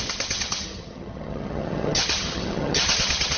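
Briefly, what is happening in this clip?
Tattoo-removal laser handpiece firing on the skin.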